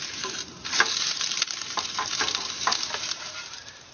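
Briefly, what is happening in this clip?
An egg frying in hot oil in a frying pan.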